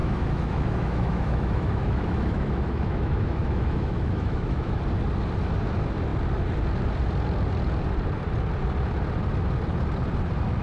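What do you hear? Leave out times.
Go-kart engine and rushing road and wind noise heard from an onboard camera, loud and steady, as the kart slows off the track into the pit lane.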